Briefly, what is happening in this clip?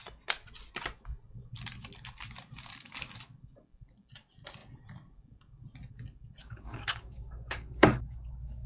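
Hockey trading card packs being opened and handled: foil wrappers crinkling and tearing in several bursts, with scattered sharp clicks.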